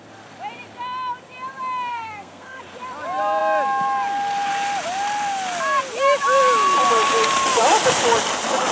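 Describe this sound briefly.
Outdoor rush with wind on the microphone.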